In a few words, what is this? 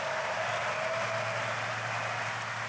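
crowd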